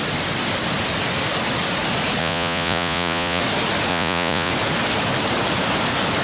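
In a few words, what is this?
waterfall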